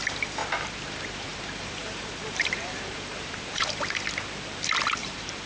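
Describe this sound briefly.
Water splashing and dripping at the mouth of a keepnet in several short bursts, as a hand puts a small fish into it.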